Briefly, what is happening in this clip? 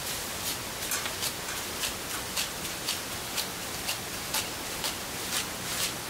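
Hairbrush strokes through wet curly hair.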